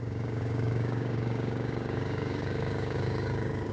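Motorcycle engine running steadily while riding, a low drone with a fast, even pulse.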